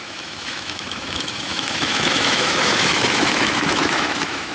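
Mountain bike riding past on a dirt and gravel trail: tyres crunching over loose stones, rising as it nears, loudest a little past three seconds in, then fading as it goes by.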